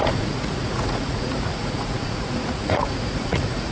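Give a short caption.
A mourning dove feeding at a tray of black sunflower seeds right beside the microphone: scattered sharp taps and clicks of pecking and shifting seeds.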